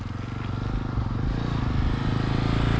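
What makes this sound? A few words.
motorcycle engine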